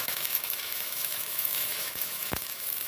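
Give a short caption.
Small Multipro INA 125A IGBT inverter stick welder humming steadily, its cooling fan running, with scattered clicks and taps.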